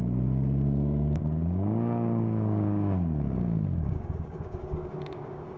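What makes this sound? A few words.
car engine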